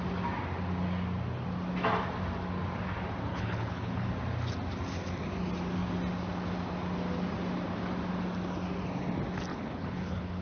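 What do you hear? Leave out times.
A vehicle engine running, a low steady hum that comes and goes slightly.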